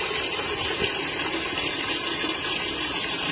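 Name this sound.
water tap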